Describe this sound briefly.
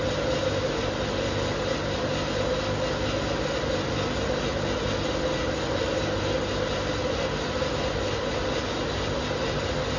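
Probat Probatone P12 Series 2 12 kg drum coffee roaster running mid-roast with a batch of beans in the drum: a steady mechanical drone with a low hum and a higher steady tone.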